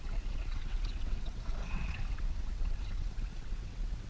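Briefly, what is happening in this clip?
Water sloshing and splashing around a kayak as it is paddled, over a steady low rumble of wind on the microphone.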